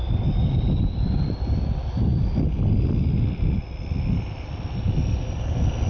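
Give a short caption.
GE 110-ton diesel-electric switcher locomotive running as it approaches slowly, with a high whine rising steadily in pitch over a low, uneven rumble.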